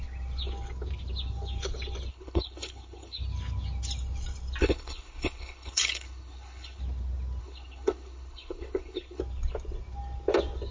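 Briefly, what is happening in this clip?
Firewood being split into kindling with a hatchet on a log chopping block: scattered sharp chops and wooden knocks.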